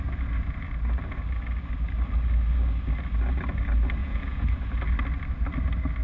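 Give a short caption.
Airflow rushing past a camera mounted on a hang glider's wing in flight, buffeting its microphone: a low rumbling rush that swells and eases.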